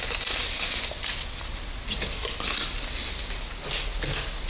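Paper letter and stickers being handled and shuffled: light paper rustling with a few soft ticks and taps scattered through.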